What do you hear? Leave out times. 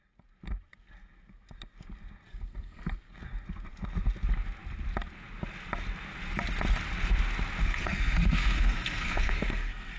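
Mountain bike descending a rough, rocky trail, heard through a helmet-mounted camera: a low rumble with the bike clattering and knocking over the rocks.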